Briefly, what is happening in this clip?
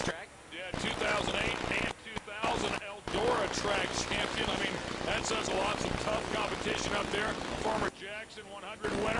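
Dirt late model race cars' V8 engines running at racing speed on the track. The sound cuts out briefly about a dozen times.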